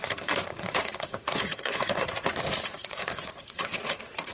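Handling noise: irregular light clicks and rustles as small plastic toy figures and the camera are moved about by hand over a carpet.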